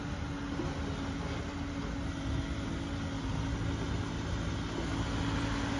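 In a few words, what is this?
mini excavator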